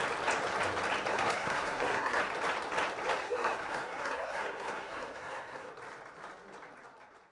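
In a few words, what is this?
applause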